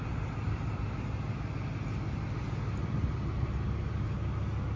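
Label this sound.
pickup engine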